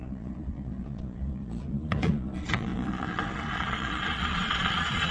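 Acoustic wind-up field phonograph's soundbox needle set down on a spinning 78 rpm shellac record: a few clicks one and a half to two and a half seconds in, then the hiss and crackle of the record's surface noise in the lead-in groove, growing steadily louder.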